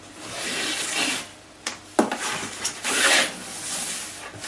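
Ribbon being pulled and slid off a cardboard gift box, a rubbing, rasping rustle in two stretches, with a sharp knock a little over two seconds in as the box is handled.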